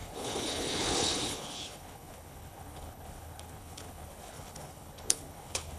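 A noisy breath out lasting about a second and a half, then quiet room tone broken by two short sharp clicks near the end, the first of them the loudest sound.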